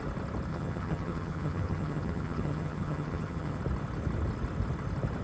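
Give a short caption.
2022 Ram 3500's 6.7 L Cummins inline-six turbo-diesel idling steadily on a cold start, with a light knock that the owner takes for compression escaping back through the intake, not lifters: a sign of internal engine failure.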